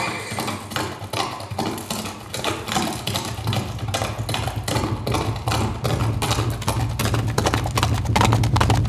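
A horse galloping: fast hoofbeats that grow steadily louder as it approaches, with a low rumble building under them from about halfway through.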